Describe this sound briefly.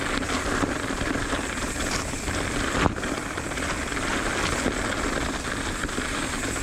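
Mountain bike rolling fast down a dirt and wood-chip trail: steady tyre and trail noise mixed with wind rushing over the camera microphone.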